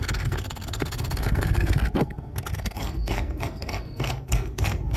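Threaded steel rods and a 3D-printed plastic part being handled and fitted together by hand. A rapid run of fine clicks lasts about two seconds, then comes a series of separate clicks and taps.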